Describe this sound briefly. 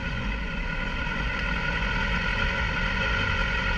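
Sport motorcycle engine under way.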